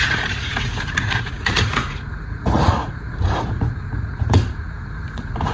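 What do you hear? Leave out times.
Small knives and their plastic packaging handled on a workbench cutting mat: scattered light clicks and rattles of the knife mechanisms and of knives being set down, with a few sharper clicks and short rustles.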